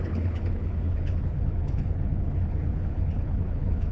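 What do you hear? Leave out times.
Mercedes-Benz 1414 K truck's diesel engine running steadily at idle.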